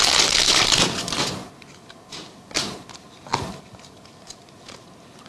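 Foil wrapper of a trading-card pack crinkling as it is torn open for about the first second, then a couple of soft clicks as the cards are handled.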